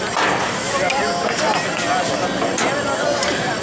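Scattered, faint voices of people talking, with a sharp knock about half a second in.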